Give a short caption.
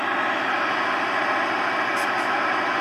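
Simulated EMD 16-645E3 diesel engine sound from a Zimo decoder, played through the G-scale GP40 model's Visaton loudspeakers.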